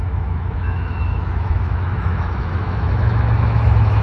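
Fairway mower engine running steadily, a low hum that gets a little louder about three seconds in.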